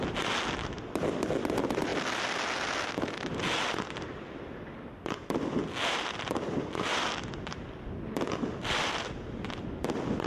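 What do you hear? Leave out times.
A 25-shot consumer fireworks cake firing in quick succession.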